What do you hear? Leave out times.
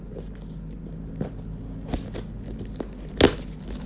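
Gift wrapping on a box being cut and pulled open by hand.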